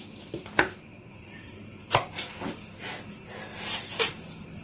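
Kitchen knife working a cucumber: a few short, sharp knocks and scrapes of the blade through the cucumber and against the cutting board.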